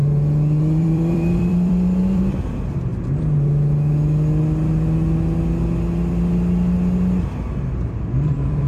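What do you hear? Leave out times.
Nissan RB20DET turbocharged straight-six heard from inside the cabin of a 1989 Laurel, accelerating through the gears of its 5-speed manual.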